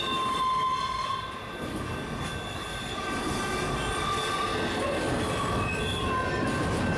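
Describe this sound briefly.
Double-stack intermodal freight train's well cars rolling past, a steady rumble of steel wheels on rail with wheel flanges squealing in many short high-pitched tones.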